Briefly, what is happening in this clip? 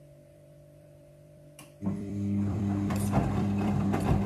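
Midea front-loading washing machine rinsing.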